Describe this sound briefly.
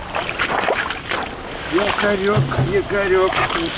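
Light knocks and clicks from a small boat anchor and its rope being handled against the side of a boat, with water lapping around the boat and a man's wading legs.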